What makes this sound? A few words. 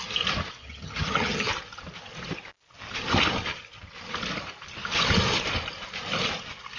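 water splashing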